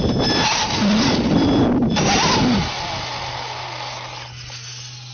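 Brushless electric 4x4 RC truck driving with the microphone riding on it: the motor's whine rises and falls over loud tyre and road noise on wet concrete. About three seconds in the truck eases off and the sound drops to a steady low hum.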